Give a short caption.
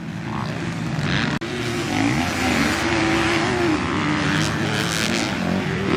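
Motocross bike engines revving up and down over and over as the bikes accelerate, shift and back off through the corners and jumps of a dirt track.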